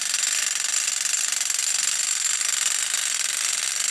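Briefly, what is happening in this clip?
Double jackhammers mounted in a crane-hung frame driving a steel fence post into the ground.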